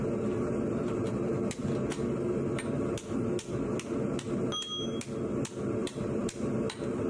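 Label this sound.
hammer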